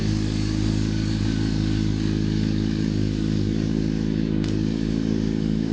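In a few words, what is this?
motorcycle engine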